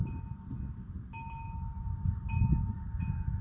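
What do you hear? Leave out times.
Wind chime ringing: one long sustained tone with several short, higher struck notes, over a low rumble.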